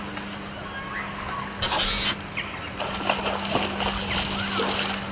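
Riverbank ambience of flowing water with a steady low hum and scattered faint chirps. About one and a half seconds in comes a brief, loud rushing hiss lasting half a second.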